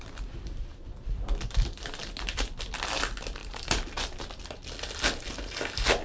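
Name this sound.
foil wrapper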